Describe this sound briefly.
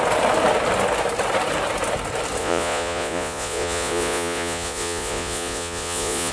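Tube ice machine harvesting: cylinders of ice clattering down the steel discharge chute into a plastic basin over the machine's steady mechanical rattle.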